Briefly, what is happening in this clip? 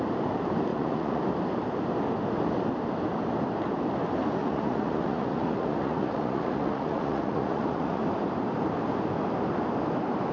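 Whitewater of a river rapid rushing steadily, an unbroken wash of water noise.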